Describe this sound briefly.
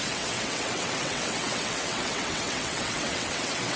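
Heavy hail pelting down on the ground and hard surfaces: a loud, steady hiss with many small clicks of single stones through it.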